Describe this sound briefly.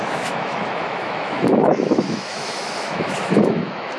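Wind buffeting the camera microphone in irregular gusts, over a steady rushing hiss.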